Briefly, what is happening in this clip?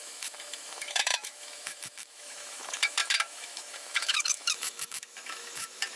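MIG welder tack-welding thin 18-gauge sheet metal: short bursts of arc crackle, one tack after another with brief pauses in between.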